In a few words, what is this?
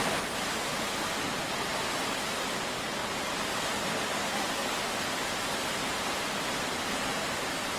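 wind and sea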